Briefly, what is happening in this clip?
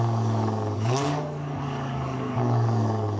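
Audi sedan's engine pulling under load on a chassis dyno.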